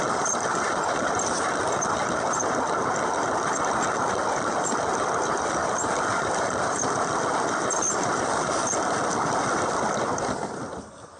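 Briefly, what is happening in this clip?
Lego BNSF diesel locomotive running along its track close by.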